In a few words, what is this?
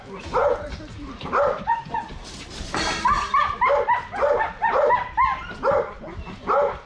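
dog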